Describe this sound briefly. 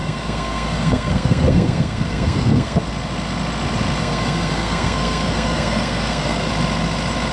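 Rotair portable diesel air compressor's Kubota diesel engine running steadily just after start-up, while the machine builds its internal pressures.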